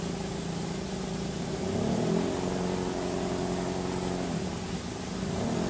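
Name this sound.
vehicle engine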